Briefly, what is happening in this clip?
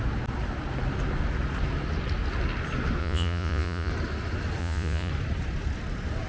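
Street traffic ambience: cars and a motorcycle passing on a city avenue.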